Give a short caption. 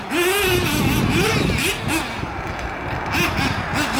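Radio-controlled off-road buggy driving a dirt track, its motor note rising and falling again and again with the throttle.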